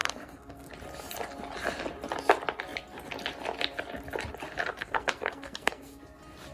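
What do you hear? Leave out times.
German Shepherd and Border Collie puppies eating dry kibble from a plastic double bowl: many short, irregular crunches and chewing sounds.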